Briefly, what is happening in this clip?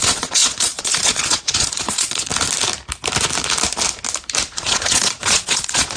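Clear plastic film sleeve crinkling and crackling as a DVD case is pushed and worked into it, with many small irregular clicks of the plastic case.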